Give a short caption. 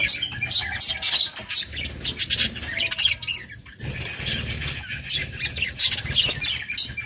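A flock of budgerigars chattering with quick high chirps while pecking at seed, with wings fluttering now and then.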